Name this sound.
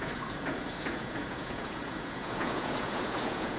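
thunderstorm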